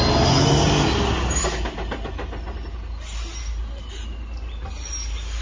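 Diesel engine of a semi-trailer truck labouring up a steep grade: a deep, loud engine drone for about two seconds, then quieter, rougher running.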